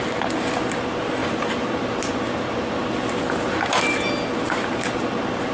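Plastic spiral wrap being wound by hand around a bundle of thin wires: light rustling with a few small clicks, the sharpest about four seconds in.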